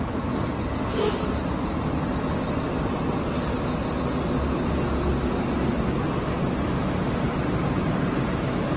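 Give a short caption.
MBTA transit buses running in a busway, with an engine drone and several short air-brake hisses.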